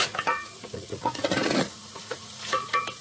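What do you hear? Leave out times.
Sliced onions frying in hot oil with a steady sizzle, for an onion tarka.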